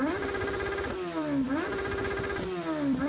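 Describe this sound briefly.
Kawasaki Z750 inline-four engine running through an Akrapovic carbon slip-on exhaust.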